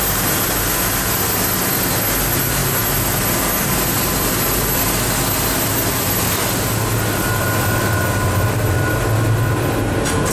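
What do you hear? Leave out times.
Loud, steady din of a crew boat's marine diesel engines running under way, heard inside the steel engine room.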